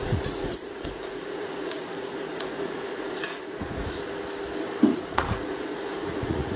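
Scattered clinks and light knocks of metal and cake boards being handled on a stone countertop, the loudest a short knock with a brief ring about two-thirds of the way in, over a steady hum.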